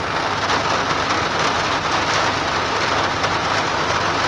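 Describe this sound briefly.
Hard rain pelting a car's roof and windshield, heard from inside the car as a steady, even hiss with a low steady hum underneath.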